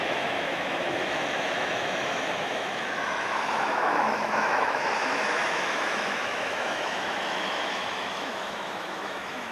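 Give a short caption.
Jet engines of an Asia Cargo Airlines Boeing 737 freighter on its landing roll-out just after touchdown.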